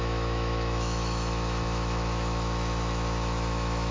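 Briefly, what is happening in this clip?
Air plasma cutter on a CNC table cutting 2 mm stainless steel: a steady loud hiss and hum.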